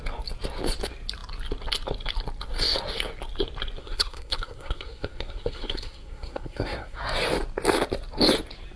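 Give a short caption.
Close-miked eating sounds of a person biting and chewing spicy malatang hot pot (fish balls, noodles, cabbage), with irregular wet mouth clicks and smacks.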